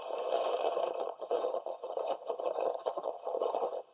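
Shortwave radio static: a narrow-band hiss that crackles and flickers unevenly, as heard on a numbers-station receiver recording.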